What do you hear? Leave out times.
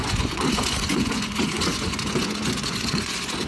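Cardboard recycling truck running in steady rain.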